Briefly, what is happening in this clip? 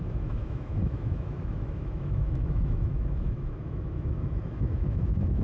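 A car driving along a road, heard from inside the cabin: a steady low rumble of tyres and engine.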